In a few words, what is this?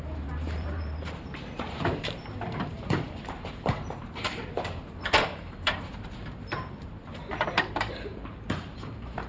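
car door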